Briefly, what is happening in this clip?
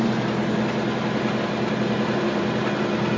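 Schweizer 300CBi helicopter's four-cylinder Lycoming piston engine running at warm-up, with the clutch engaging and the main rotor beginning to turn.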